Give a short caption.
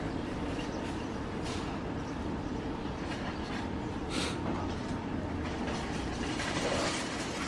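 Steady rumble of passing vehicles, with a few sharp knocks.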